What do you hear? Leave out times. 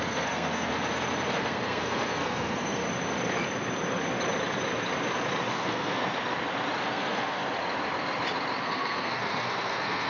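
Chicago & North Western passenger train rolling past, a steady rumble and rattle of cars on the rails.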